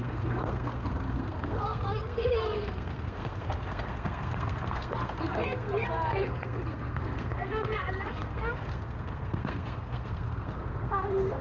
Krupp-Park, Berthold-Beitz-Boulevard, Essen, Deutschland - essen, thyssen-krupp park, soccer playground
Im neu eingerichteten Thyssen-Krupp Park an einem Ballspielplatz. Der Klang von fussballspielenden Kindern. Im Hintergrund Fahrzeuggeräusche.
Inside the new constructed Thyssen-Krupp park at a ball-playground. The sound of children playing soccer. In the distance motor traffic.
Projekt - Stadtklang//: Hörorte - topographic field recordings and social ambiences
19 April 2014, 15:30